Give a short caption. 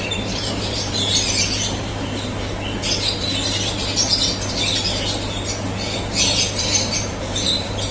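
Small birds chirping and twittering in repeated short spells, over a steady low hum.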